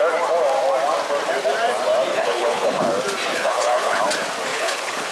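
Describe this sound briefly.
Indistinct voices in the background, with no clear words.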